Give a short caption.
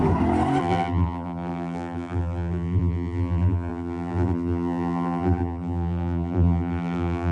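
Chevrolet Silverado pickup doing a burnout in circles: its V8 revs up and down over and over while the rear tires spin and squeal on the pavement.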